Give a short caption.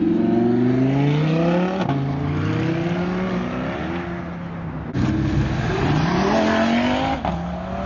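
Cars accelerating hard away from a car meet, one after another. Each engine's pitch climbs steadily and drops back at each upshift before climbing again.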